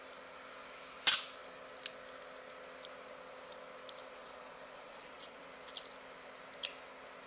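A metal spoon clinks sharply once against a ceramic plate about a second in, followed by a few faint clicks, over a steady low hum.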